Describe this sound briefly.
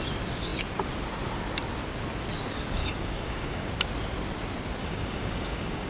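Scandi-grind knife edge being drawn along a small hand-held sharpening bar.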